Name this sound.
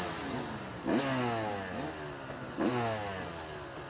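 dirt bike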